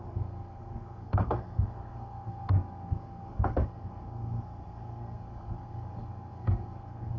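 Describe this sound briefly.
Computer mouse buttons clicking, about a dozen sharp clicks at irregular intervals, several in quick pairs, over a faint steady hum.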